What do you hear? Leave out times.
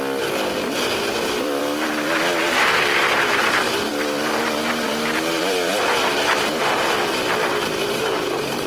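KTM two-stroke enduro motorcycle engine, heard from a helmet camera, revving up and dropping back again and again as it is ridden along a trail, over steady wind and riding noise.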